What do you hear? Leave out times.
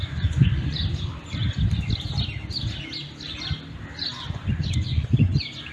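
Many small birds chirping, a busy run of short, high, downward-sliding chirps, over a low, uneven rumble on the microphone.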